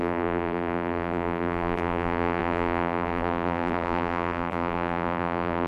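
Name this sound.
jet airliner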